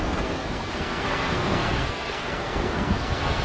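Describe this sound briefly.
Gentle surf washing onto a sandy beach, with wind rumbling on the microphone.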